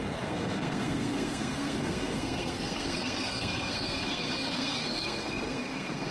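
Passenger train pulling in along a station platform: steady rumble of wheels on the rails with a thin, high wheel and brake squeal over it.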